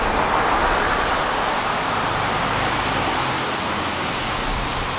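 Steady rushing noise of passing traffic, loudest at the start and easing off over the next couple of seconds.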